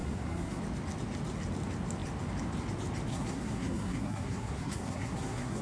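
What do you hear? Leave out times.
An opossum chewing and tearing at a rotisserie chicken, with many small, irregular wet clicks and smacks. A steady low hum runs under it.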